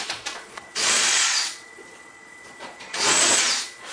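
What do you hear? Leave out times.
Old kitchen cabinets and ceiling trim being pried loose and taken down: irregular knocks, creaks and squeaks of wood and nails.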